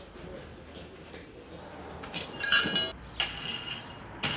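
Clinks and rattles of an iron poker stirring the coal in a blacksmith's forge fire: a cluster of sharp metallic clinks about halfway through and a few more near the end.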